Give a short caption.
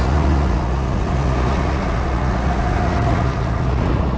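Honda MSX125SF's 125 cc air-cooled single-cylinder four-stroke engine running under way at road speed.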